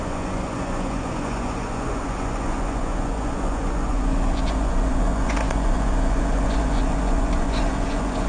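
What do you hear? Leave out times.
Engine and road noise of a moving vehicle, heard from inside its cabin.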